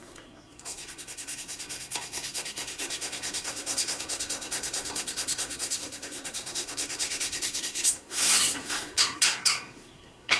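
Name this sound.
abrasive on steel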